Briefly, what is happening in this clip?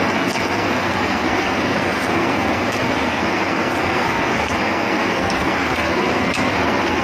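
A steady hiss throughout, with a few soft, scattered clicks of eating by hand: fingers mixing rice and chicken curry on a plate, and chewing.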